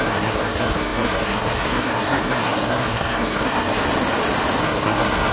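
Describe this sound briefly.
Waterfall pouring into a plunge pool: a loud, steady rush of falling water.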